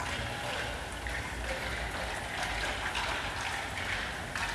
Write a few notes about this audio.
Although very sunny in this period the weather stayed cold and today it even snowed gently for a short time. The flakes immediately melted on touching the roof and the water dripped rhythmically down the building knocking into the metal window sills on the way. This is the main sound. The building was partially renovated two years ago and all the stone sills were covered with galvanised zinc. It's made quite difference to the soundscape of the Hinterhof when it rains (or snows). The continuous tone is made by the heating system and is the local soundmark that plays often but quite unpredictably.